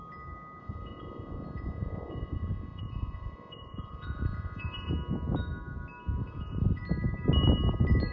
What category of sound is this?
Sound effects > Objects / House appliances